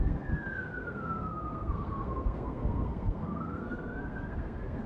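Emergency vehicle siren wailing: one tone that slowly falls over about three seconds and then rises again, over a steady low rumble.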